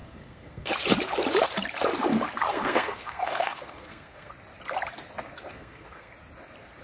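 Water splashing and sloshing for about three seconds, then a few brief, fainter splashes.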